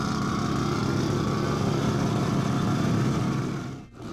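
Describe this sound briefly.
Bridgeported Mazda 13B rotary race car engines running loudly, with the revs rising and falling a little.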